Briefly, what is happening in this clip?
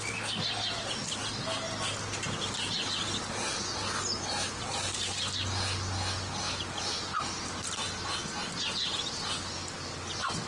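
Muscovy ducklings peeping over and over in short high clusters, with a few sharp clicks standing out now and then.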